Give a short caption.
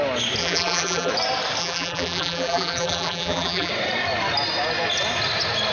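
Basketball being dribbled on a wooden gym court, with short high sneaker squeaks from players moving, over the chatter and calls of spectators and players echoing in the hall.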